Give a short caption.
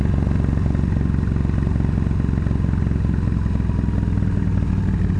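Yamaha V Star 1300's V-twin engine running steadily under way, heard from the rider's seat.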